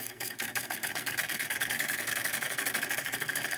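Homemade solenoid engine built from a doorbell solenoid, its plunger clicking in once per turn of a CD flywheel. It starts just after switch-on and speeds up from a few clicks a second to a fast, even clatter of about a dozen clicks a second.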